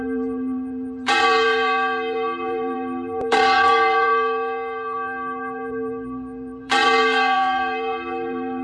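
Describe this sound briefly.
A single church bell tolling slowly.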